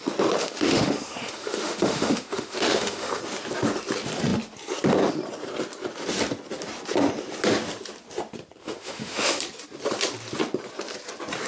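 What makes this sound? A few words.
cardboard box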